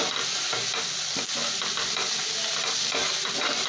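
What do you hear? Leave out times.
Chopped onions sizzling in hot oil in a nonstick kadhai, stirred and scraped over and over with a steel spoon, giving a steady hiss broken by many short scrapes and clinks: onions being sautéed with spice powders until soft.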